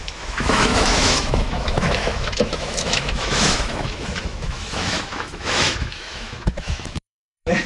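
Rustling and scraping of cavers crawling over rock and dragging a caving bag through a tight passage, with heavy rumbling handling noise on the microphone. The noise comes in surges every second or two.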